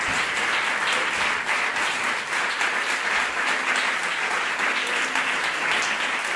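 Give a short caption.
Audience applauding.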